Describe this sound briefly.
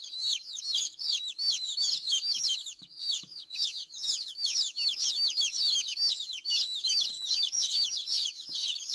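A brood of baby chicks (a mixed batch of Ameraucana, Silkie bantam, Brahma, New Hampshire Red and Cochin bantam chicks) peeping nonstop, many high, short peeps overlapping into a constant chorus.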